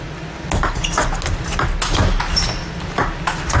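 Table tennis ball clicking sharply off the players' rubber-faced bats and the table in a fast rally, a quick run of crisp knocks from about a second in.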